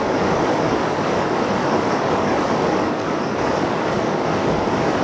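Turbulent river rapids rushing over rocks: a steady, even wash of churning water.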